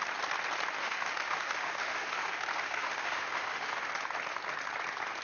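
Studio audience applauding, a dense steady clapping that eases off near the end.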